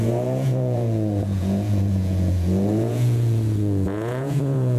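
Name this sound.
car exhaust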